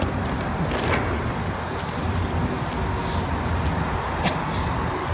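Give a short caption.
Steady low rumble of road traffic and vehicles, with a few faint clicks and taps from footsteps on asphalt.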